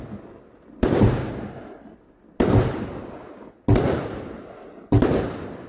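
A 100-shot fireworks cake firing shot after shot, five in all, about one every second and a half. Each shot is a sharp bang with a second crack a fraction of a second later, fading away over about a second.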